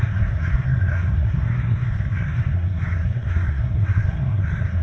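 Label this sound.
nestling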